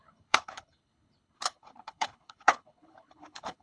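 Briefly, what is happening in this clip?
Thin aluminium beer can being pierced and cut with a small blade: dense runs of rapid crackling clicks as the metal gives.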